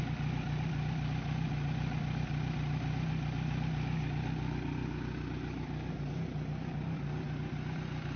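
Kawasaki Z900's 948 cc inline-four engine idling steadily, heard close to the engine's left side.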